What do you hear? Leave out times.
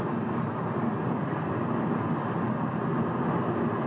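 Steady road and tyre noise of a car driving along.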